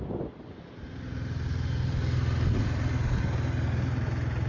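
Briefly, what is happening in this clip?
Jet airliner engines.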